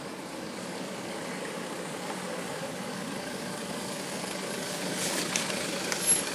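Mercedes-Benz Sprinter minibus engine running as the bus drives slowly up close, growing steadily louder.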